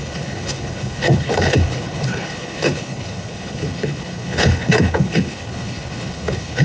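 A sharp bench chisel paring wood by hand inside a bow tie inlay recess: short, quiet scrapes and clicks at irregular intervals as the edge shaves the walls and corners.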